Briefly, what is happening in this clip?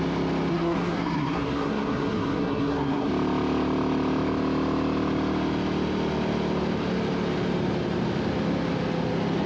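Royal Enfield Classic 350's single-cylinder engine running under way, heard through a helmet mic over a steady haze of wind.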